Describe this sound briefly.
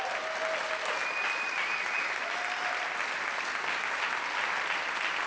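Audience applauding.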